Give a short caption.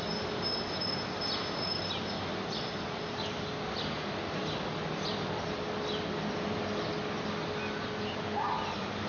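Outdoor ambience: short high bird chirps repeating throughout over a low steady hum of distant traffic.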